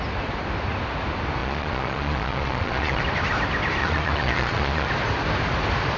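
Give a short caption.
Steam train approaching from a distance: a steady rumble that grows gradually louder.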